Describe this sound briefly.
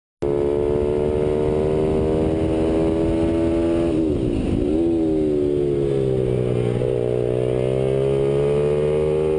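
A RAV SM7 pit bike's Z160S 160cc single-cylinder four-stroke engine heard onboard at racing pace.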